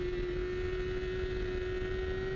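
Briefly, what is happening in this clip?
2012 Kawasaki ZX-6R's 599 cc inline-four sport-bike engine at high revs, held on the throttle in a wheelie.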